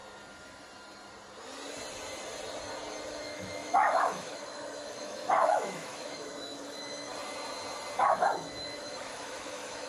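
Hand-held hair dryer switched on about one and a half seconds in and running steadily, blowing on wet acrylic paint. A dog barks three times over it, a couple of seconds apart; the barks are the loudest sounds.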